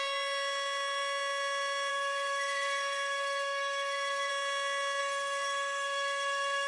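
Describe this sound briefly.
Civil-defense warning siren sounding.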